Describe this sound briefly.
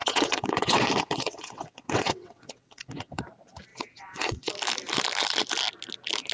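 Foil wrappers of 2016 Bowman's Best baseball card packs being torn open and crinkled in the hands. The crackling comes in two bouts.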